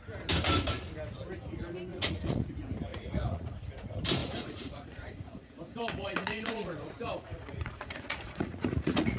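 Ball hockey sticks and ball clacking sharply on a plastic dek-hockey court, one loud clack about half a second in, a few scattered ones, then a quick run of clacks near the end as play picks up. Players' and spectators' voices, with one drawn-out shout in the middle.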